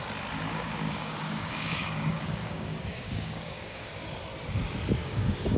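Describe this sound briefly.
Turboprop airliner engines and propellers running on the airfield.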